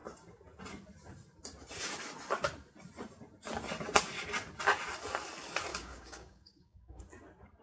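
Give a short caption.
Paper planner sticker sheets being handled and slid over a paper page: papery rustling and scraping in irregular bursts.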